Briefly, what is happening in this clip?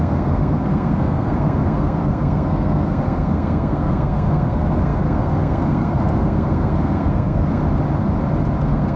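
Steady airliner cabin noise in cruise flight: an even rushing drone of airflow and engines with a low hum underneath, unchanging throughout.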